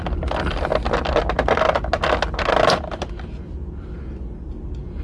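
Clear plastic blister tray crackling and clicking as an action figure is pried out of it: a dense run of crackles, loudest just past two and a half seconds in, then quieter handling once the figure is free.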